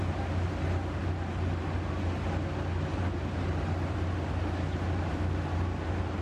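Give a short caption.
A river launch's diesel engine drones steadily and low under a constant rush of wind and water.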